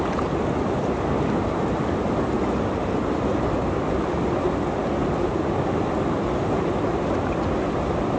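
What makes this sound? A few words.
river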